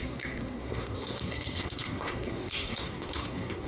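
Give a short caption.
A person biting and chewing sauced, bone-in fried chicken wings close to the microphone, with irregular short crunches and clicks.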